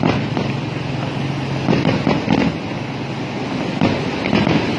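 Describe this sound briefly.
Aerial fireworks shells bursting overhead: about a dozen sharp bangs that come in quick clusters of two to four.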